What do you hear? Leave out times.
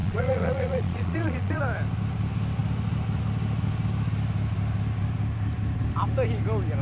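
Proton Putra's 4G93 twin-cam four-cylinder, fitted with a 272 high cam, idling steadily at a constant pitch, with indistinct voices talking over it.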